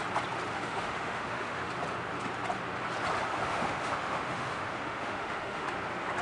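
Steady pattering and splashing of water, with faint scattered ticks.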